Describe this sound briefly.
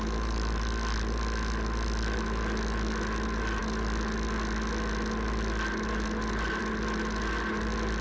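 Kubota tractor's diesel engine running steadily under load while towing a chain harrow, with a steady whine over the engine note.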